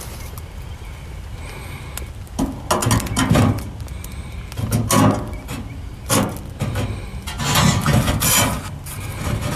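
Bark and dry twigs being handled and pushed into a small metal wood stove, in several separate bursts of rustling and scraping.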